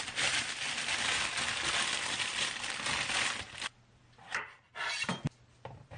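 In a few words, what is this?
knife chopping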